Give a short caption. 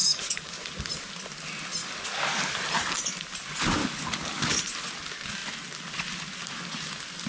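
Footsteps of a hiker walking a bush track, an uneven run of soft crunches and knocks.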